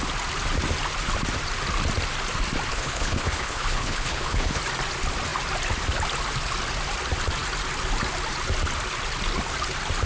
I was walking down the street from Alhambra, microphones attached to the backpack. Unfortunately the zipper of bag was clicking while walking. In the beginning you can hear the water streaming down the small channels both side of street.